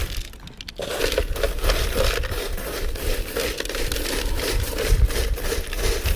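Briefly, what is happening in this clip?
Small gravel poured from a plastic jug onto larger stones in a plastic container: a dense, continuous rattle of pebbles.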